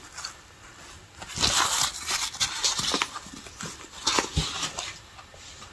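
A small zippered fabric handbag being handled close up: faint rustling of the fabric and the zipper being worked open, in a few short bursts starting about one and a half seconds in.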